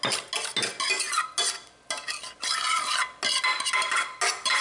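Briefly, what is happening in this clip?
Metal spoon scraping against the inside of a stainless steel saucepan in many quick, repeated strokes, scooping thick creamy filling out into a ceramic casserole dish.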